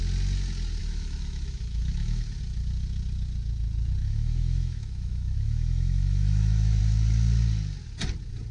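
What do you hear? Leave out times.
Land Rover Discovery engine revving up and down repeatedly as the vehicle crawls over a rock slab.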